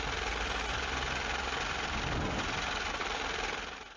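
Loud, harsh, rumbling noise effect that starts suddenly, swells briefly about two and a half seconds in and fades out near the end.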